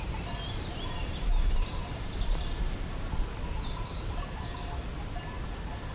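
Songbirds singing in woodland: a series of short, high, fast trills at several different pitches over a faint low rumble.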